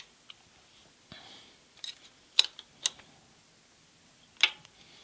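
Sharp metal clicks and taps from hand work on a milling machine while its head is being adjusted for tram, with three louder clicks in the middle and a few faint ticks around them.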